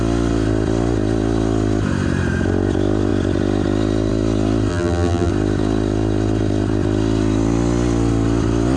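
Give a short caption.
A 2006 Honda CRF250R dirt bike's single-cylinder four-stroke engine being ridden, the throttle opening and closing so its pitch keeps wavering.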